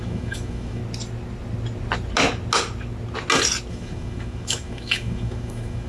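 Eating sounds: a metal spoon clicking and scraping against a plate, with chewing between. Scattered light clicks, and three sharper, louder ones about two and a half to three and a half seconds in.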